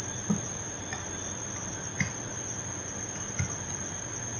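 High-pitched cricket trill, pulsing rapidly and without a break, with a few faint soft taps.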